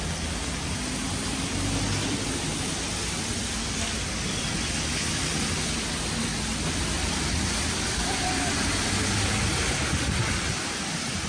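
Rainy city street ambience: a steady hiss of rain and wet road noise, with the low rumble of traffic swelling as vehicles pass.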